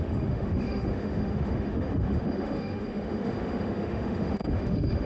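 Ride on a NineBot electric go-kart: wind buffets the microphone over tyre rumble, with a faint steady low hum and a short high beep repeating about every two seconds. The loudest buffet comes near the end.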